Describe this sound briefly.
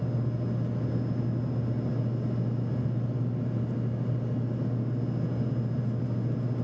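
Steady cabin drone of an Embraer ERJ 145-family regional jet climbing after takeoff: its rear-mounted Rolls-Royce AE 3007 turbofans and the rushing air, a strong low hum with a faint high whine over it.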